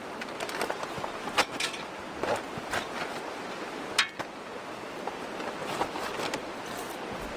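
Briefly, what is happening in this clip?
Tarp rustling and strap hooks and buckles clicking and clinking against a hitch-mounted cargo carrier as a load is tied down, in irregular sharp knocks, over a steady background of water noise.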